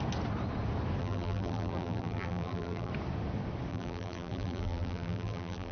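Steady outdoor street background, mostly a low rumble, with a few faint clicks.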